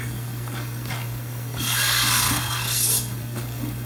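A steady low hum, with a breathy, rustling noise about two seconds in that lasts roughly a second.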